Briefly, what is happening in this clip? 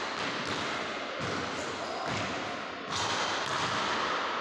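Basketball bouncing on a hardwood gym floor and striking the backboard on bank shots, a string of thuds each trailed by a long echo in the large gym.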